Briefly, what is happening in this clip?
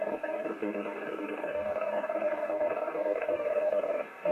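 A strong, steady buzzing signal with several tones, received over lower sideband on an Icom IC-7400 shortwave transceiver's speaker.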